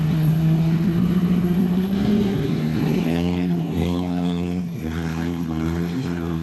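Small 4x4's engine pulling hard under load as it fords a river and climbs out up a muddy bank. Its pitch steps up about two seconds in and wavers as it climbs, with a brief dip near five seconds. Water splashes from the tyres.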